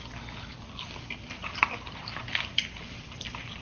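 Chewing of crispy fried popcorn shrimp, with a few short sharp crunches and mouth clicks scattered through it.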